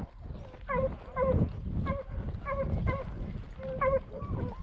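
Dogs yelping repeatedly in short, high calls about twice a second while giving chase, over the thudding hoofbeats of a horse being ridden.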